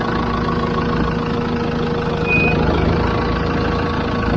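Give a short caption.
Land Rover Defender V8 engine running at low revs under load as the 4x4 crawls up a rock step.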